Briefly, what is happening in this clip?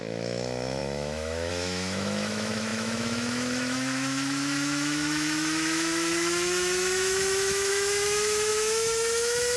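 2200 KV brushless outrunner motor driving a two-blade propeller, spinning up under throttle.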